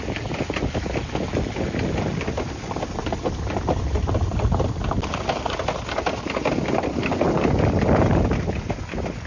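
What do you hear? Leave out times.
A car fitted with snow chains driving on a snowy road, with steady road and engine noise and wind on the microphone that swells and eases.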